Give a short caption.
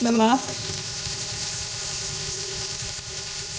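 Onions, tomatoes and green chillies sizzling steadily in hot oil in a nonstick kadai as the masala fries.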